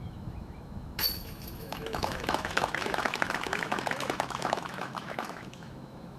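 A disc golf disc strikes the metal chains of a basket with a sharp, ringing clash about a second in. About a second later comes roughly three and a half seconds of scattered clapping.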